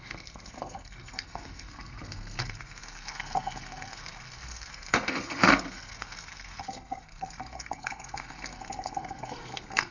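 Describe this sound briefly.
Kitchen tap water running into a stainless steel sink while produce is rinsed by hand in a plastic colander, with scattered clatters.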